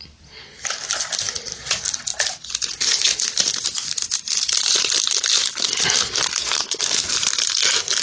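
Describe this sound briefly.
Foil wrapper of a Panini trading card pack crinkling and tearing as it is ripped open by hand.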